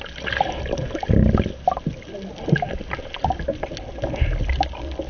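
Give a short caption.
Water sloshing and gurgling around an underwater camera housing held just below the surface.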